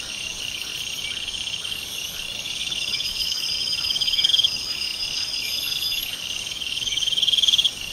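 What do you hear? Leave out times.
Night insect chorus: steady high cricket chirring.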